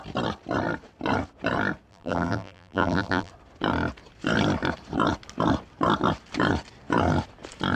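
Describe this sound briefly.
Animal calls: four short separate calls.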